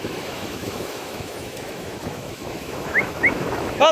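Sea surf breaking on a sandy shore, a steady rushing wash, with wind buffeting the microphone.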